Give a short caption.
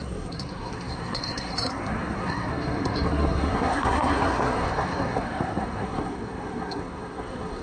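A road vehicle passing by on the bridge.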